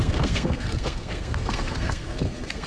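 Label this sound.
mountain bike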